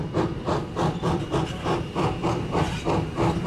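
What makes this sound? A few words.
steam locomotive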